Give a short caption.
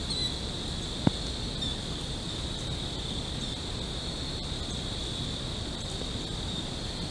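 Steady high-pitched chorus of insects in the field.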